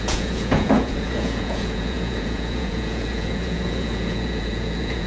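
Dishes clattering twice in quick succession about half a second in, as crockery is set down in the kitchen, over a steady background hum.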